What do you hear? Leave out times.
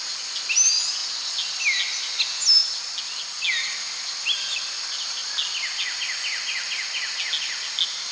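Small songbirds singing: scattered chirps, fast trills and short down-slurred whistles, over a steady high hiss.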